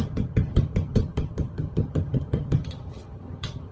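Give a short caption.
A kitchen knife's blunt spine pounding raw pork on a plastic cutting board to tenderize it.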